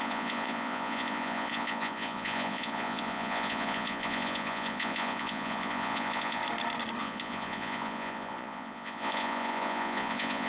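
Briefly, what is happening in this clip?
Off-road rally car heard from inside the cockpit while driven along a rough dirt track: the engine runs steadily under load amid constant rattling, clatter and knocks from the car on the rough ground.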